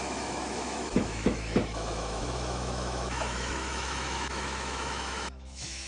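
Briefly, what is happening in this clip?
Handheld gas torch burning with a steady hiss as it heats a copper pipe for sweating a soldered fitting.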